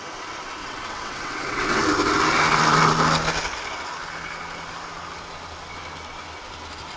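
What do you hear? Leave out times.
H0-scale model train with BN F45 diesel locomotives running on track.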